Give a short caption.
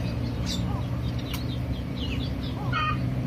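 Birds chirping: a handful of short, separate calls, some gliding down in pitch, over a steady low hum.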